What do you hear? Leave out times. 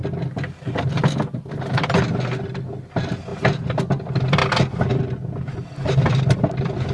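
Antique hand-operated wooden-tub washing machine being worked by its side lever, the iron linkage and gearing clattering and clicking irregularly.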